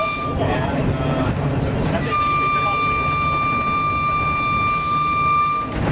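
Interurban trolley car's horn, worked by an overhead pull cord: a short toot, then one long steady blast from about two seconds in, sounded for a road grade crossing, over the low rumble of the car running on the rails.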